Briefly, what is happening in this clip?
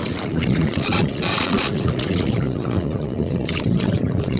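Outrigger fishing boat (banca) on open sea: a steady low rumble of water and wind around the hull, broken by a few short splashes or knocks.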